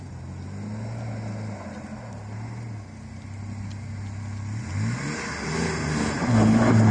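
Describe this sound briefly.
Dodge Dakota pickup's engine revving up and down as the truck drifts in the snow, with its wheels spinning and throwing snow.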